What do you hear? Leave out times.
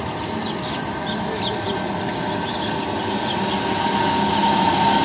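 Rubber-tyred Translohr tram approaching along its guide rail. Its running noise and electric drive hum grow steadily louder.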